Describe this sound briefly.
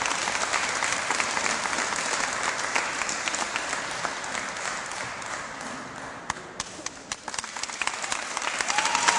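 Crowd applauding.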